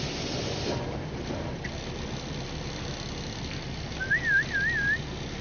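A dog whining in a high, wavering tone that wobbles up and down three times in under a second: one call trails off at the start and another comes about four seconds in, over a steady low rumble.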